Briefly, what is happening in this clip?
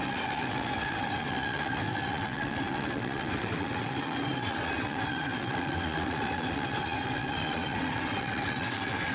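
Loaded double-stack container well cars rolling past on a curve: steel wheels squealing against the rail in a steady high ringing tone over the rumble and clatter of the wheels.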